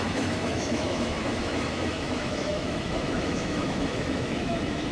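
Koki container flatcars of a JR freight train rolling past, loaded with containers: a loud, steady rumble of steel wheels on rail.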